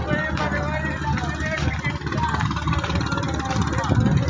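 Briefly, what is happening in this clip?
A boat's engine running steadily at low revs, a continuous low drone, with voices talking over it.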